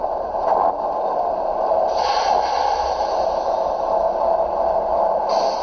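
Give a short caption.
Simulated truck diesel engine sound from a Das Mikro TBS Mini sound module, played through the RC scale truck's onboard speaker. It starts abruptly and runs steadily.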